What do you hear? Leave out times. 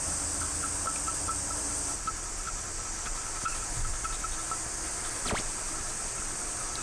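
A cloth polishing a small metal sierra cup with Pikal metal polish, with scattered light clicks and squeaks over a steady high hiss.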